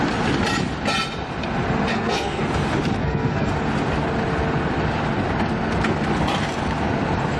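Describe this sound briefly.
Heavy machinery working.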